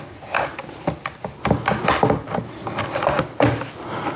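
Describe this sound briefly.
Wooden small-parts tray being slid onto a table saw sled and fitted into place by hand: irregular knocks and clicks of wood on wood.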